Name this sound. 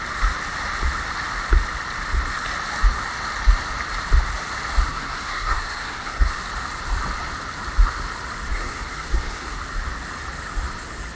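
footsteps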